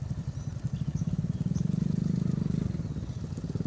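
A small engine running with a steady low chug, growing louder for about a second midway and then easing back.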